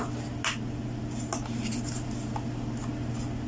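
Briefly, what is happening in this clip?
Sharp clicks and taps of hard plastic toy parts being handled.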